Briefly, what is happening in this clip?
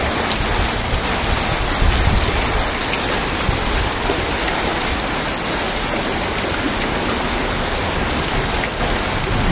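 Heavy rain pouring down onto a flooded street, a steady hiss of rain hitting the water.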